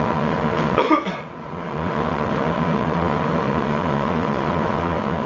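A person coughs once, briefly, about half a second in, over a steady hiss and hum.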